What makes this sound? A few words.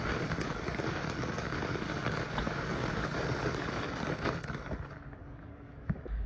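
firework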